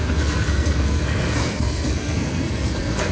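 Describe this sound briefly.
Freight train of covered hopper cars rolling past at close range: a steady low rumble of steel wheels on rail.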